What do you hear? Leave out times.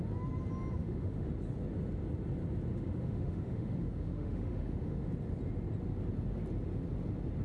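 Steady airliner cabin noise heard from a window seat on approach to land: the low rumble of the jet engines and airflow, with a faint steady hum on top.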